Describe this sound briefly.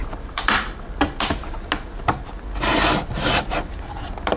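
Irregular clicks, taps and short scrapes of a hard plastic modem casing being handled and turned over by gloved hands.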